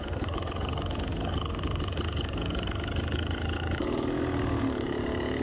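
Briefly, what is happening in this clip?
Enduro dirt bike engine revving up and down in repeated bursts on a steep rocky climb.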